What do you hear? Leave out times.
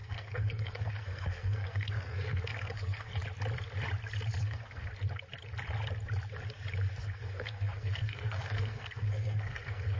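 Choppy sea water sloshing and slapping against a floating jet ski's hull, with a continuous low rumble and irregular splashes.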